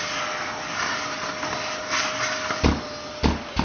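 Bosch GAS 55 M AFC wet vacuum running steadily, its motor hum held under a rush of air through the hose. Two thuds come near the end, then the motor's pitch starts to drop.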